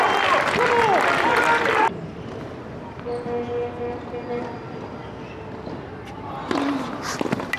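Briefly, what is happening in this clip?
Tennis rally.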